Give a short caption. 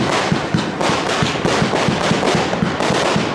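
Consumer firework batteries (cakes) firing in a continuous volley.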